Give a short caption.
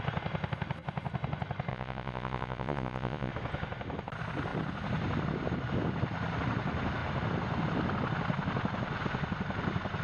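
Two Boeing MH-47G Chinook tandem-rotor helicopters hovering low and setting down, a loud, steady rapid rotor beat over the noise of their turbine engines.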